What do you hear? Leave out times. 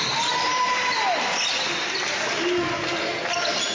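A basketball being dribbled on a gym's hardwood floor during a game, with players' voices ringing in the large hall.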